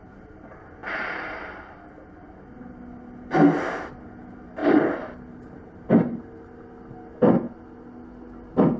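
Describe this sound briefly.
Sound module of a Märklin BR 38 Gauge 1 model steam locomotive playing steam-exhaust chuffs as the train pulls away.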